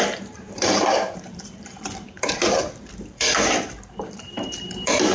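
Spoon scraping and clanking against the inside of an aluminium pressure cooker as chicken pieces are stirred, in four separate strokes about a second apart.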